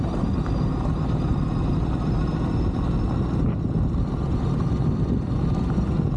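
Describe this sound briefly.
Ducati DesertX's 937 cc V-twin engine running steadily at low road speed on a gravel track, mixed with even noise from the tyres and wind.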